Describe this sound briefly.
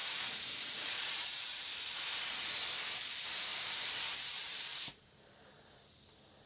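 Air spray gun hissing as it sprays candy paint, in long trigger pulls.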